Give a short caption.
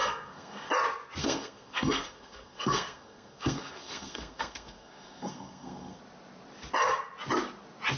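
Boxer dog barking.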